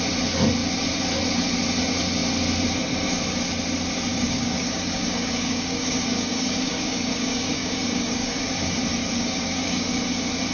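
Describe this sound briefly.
Steady hiss of compressed air from a Noga air mister at a small CNC lathe, over a steady machine hum.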